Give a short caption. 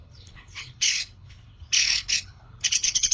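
Caged pelatuk beras singing.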